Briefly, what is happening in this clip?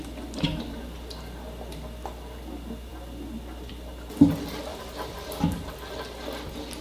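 Isopropyl rubbing alcohol poured from a plastic bottle onto felt in the bottom of a glass fish tank: a quiet trickle of liquid, with a few light knocks from handling the bottle and tank.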